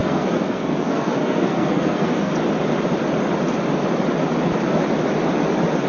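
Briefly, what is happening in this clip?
Steady rush of flowing river water, an even noise with no rhythm.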